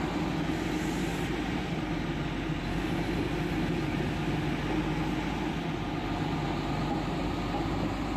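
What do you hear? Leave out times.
Hyundai 505L crawler excavator's diesel engine running steadily.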